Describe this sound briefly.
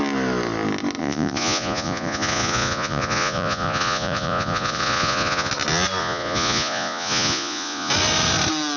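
Yamaha 125ZR single-cylinder two-stroke engine revved repeatedly through a custom exhaust pipe, the pitch rising and falling.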